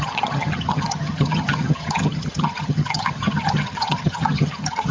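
Thin stream of water running from a bamboo spout into a stone tsukubai basin, with many small irregular plinks and splashes over an uneven low burble.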